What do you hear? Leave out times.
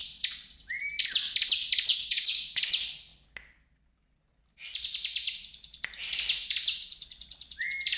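Ciblek (a prinia) singing.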